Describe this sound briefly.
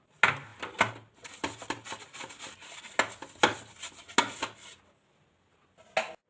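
Wire whisk stirring thick cake batter in a stainless steel bowl.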